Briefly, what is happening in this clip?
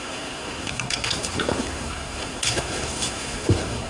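A knife whittling a wooden stake.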